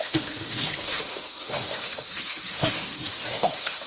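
Kitchen tap running steadily while a cucumber is rubbed clean under the stream, the water splashing over it into a plastic tub in the sink. A few light knocks sound through the water, the sharpest about a third of a second in and near three seconds in.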